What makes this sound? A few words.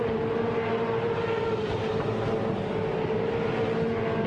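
race car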